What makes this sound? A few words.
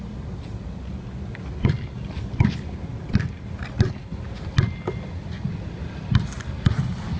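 basketball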